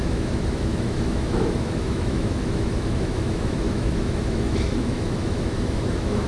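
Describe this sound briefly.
A steady low rumble of machinery noise with a faint constant hum, unchanging throughout.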